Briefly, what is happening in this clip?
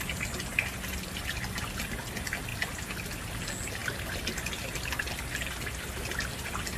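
Steady trickling of running water over a low constant hum, with a few faint chirps.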